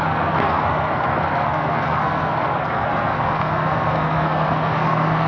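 Steady rush of water in a backyard swimming pool, with a low steady hum underneath and one sharp click about half a second in.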